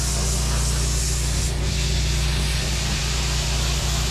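Pressure washer lance blasting block paving with a high-pressure water jet: a steady hiss of spray over a steady low hum.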